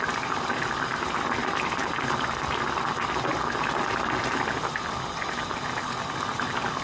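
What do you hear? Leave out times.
Thin puti fish curry gravy bubbling at a hard boil in a frying pan: a steady, dense crackle of popping bubbles.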